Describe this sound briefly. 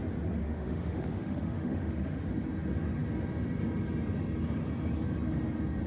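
Freight cars of a CN freight train rolling past close by: a steady, loud rumble of steel wheels on the rails.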